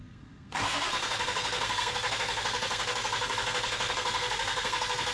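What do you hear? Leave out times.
Ford F250's 7.3 Powerstroke V8 turbodiesel turning over on the starter motor, cranking without firing, with even rhythmic pulses.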